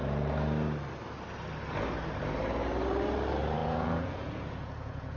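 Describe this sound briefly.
Kenworth W900 semi truck's diesel engine running with a steady low drone.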